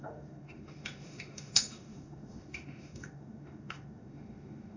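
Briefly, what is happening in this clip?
Scattered small clicks and taps as a glass hot-sauce bottle and a small wooden tasting spoon are handled and set down on a table.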